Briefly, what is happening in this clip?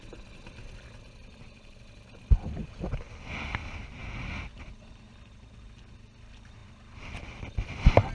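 Small outboard motor running steadily as an inflatable dinghy crosses choppy water. Waves slap against the hull.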